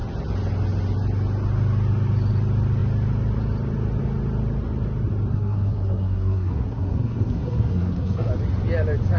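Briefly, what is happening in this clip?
Small open-sided cart's engine droning steadily as it drives, with wind and road noise.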